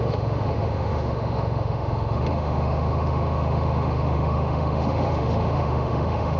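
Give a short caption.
Motorcycle engines running at idle.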